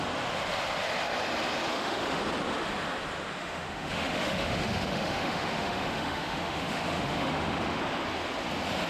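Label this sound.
waves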